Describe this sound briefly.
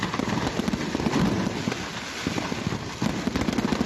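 Fireworks set off by a large fire, going off without pause: a dense, unbroken barrage of bangs and crackles.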